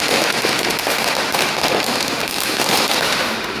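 A foil snack bag of tomato chips being torn open and handled, crinkling with a dense run of small crackles that thins out near the end.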